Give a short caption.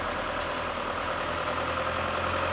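Case 885XL tractor's diesel engine running while the tractor drives along, its note rising and falling with the throttle.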